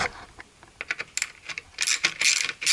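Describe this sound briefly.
Ratchet clicking in quick runs, with short pauses, as screws are backed out of the lower edge of a door trim panel.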